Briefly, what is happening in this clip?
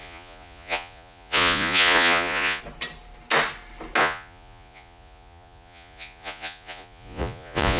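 Irregular clunks, clicks and rattles of engine parts and hardware being handled as the new flywheel cover is set onto a Predator 212 engine.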